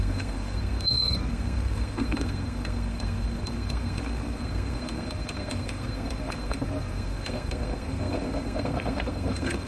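A Hioki 3244 Card HiTester multimeter on its continuity-buzzer setting gives one short high beep about a second in as the test probes close a conducting path, with faint clicks of the probe tips touching the terminals.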